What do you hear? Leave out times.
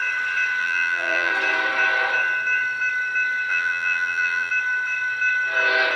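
Horn of an approaching freight train's lead locomotive, a Norfolk Southern unit in Conrail heritage paint, sounding five blasts of varied length, some long and some short. The blasts come from far down the line.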